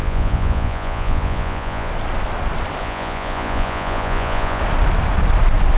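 Wind noise on the microphone, a low rumble, over a steady rush of choppy river water.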